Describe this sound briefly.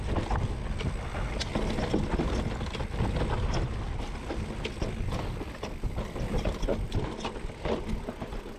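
Mountain bike riding fast down a rough dirt trail: tyres rolling over dirt and dry leaves, and the bike's chain and parts clattering with many quick knocks over the bumps, over a steady rush of wind on the microphone.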